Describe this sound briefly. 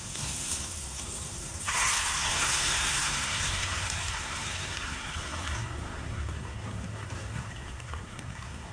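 Egg-filled bread sizzling in a hot non-stick frying pan.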